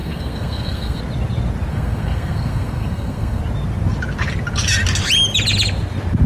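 A songbird sings a short burst of quick, sweeping chirps about four and a half seconds in, after a faint high trill near the start. Under it runs a low rumble, and a short low thump comes at the very end.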